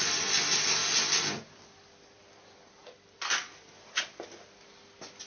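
Electric arc welding crackling and hissing, cutting off suddenly about one and a half seconds in. A few sharp metallic clicks and knocks follow.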